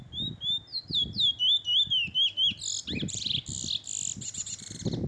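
Caged bullfinch, a black seed finch, singing: a quick run of whistled notes that swoop up and down, then a harsher, buzzy trill, over low rustling noise that gets louder near the end.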